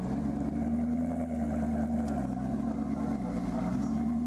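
Maserati GranTurismo MC Stradale's naturally aspirated V8 running, heard at the exhaust: a steady note whose pitch rises and falls gently a few times.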